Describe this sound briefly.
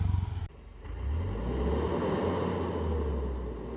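Vehicle engine running.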